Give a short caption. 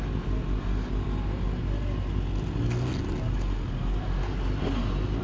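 Superbike engines running.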